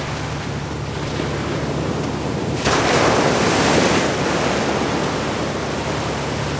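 Ocean surf breaking and washing up the beach, a steady rushing noise that grows louder about two and a half seconds in.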